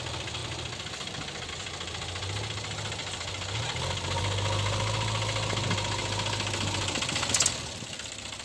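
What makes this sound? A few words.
diesel engine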